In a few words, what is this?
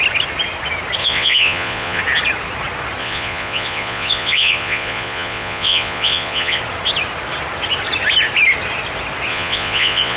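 bird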